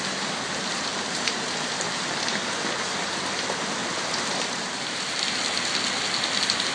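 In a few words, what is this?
rain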